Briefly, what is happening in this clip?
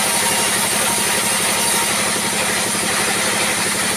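Sawmill band saw running steadily, cutting timber fed through it by hand, with a constant low machine hum.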